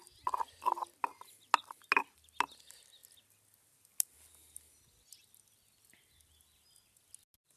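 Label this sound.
mortar and pestle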